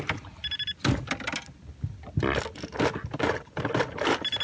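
A fishing reel being cranked by hand and tackle handled on a small boat: irregular clicks, knocks and scrapes. Two short, high ringing chirps sound about a second in and again near the end.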